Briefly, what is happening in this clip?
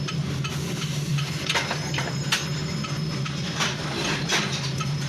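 Forging power press running with a steady low machine hum, and heavy metal-on-metal blows as the ram strikes hot steel in the dies, several times over. A fast steady ticking runs under it.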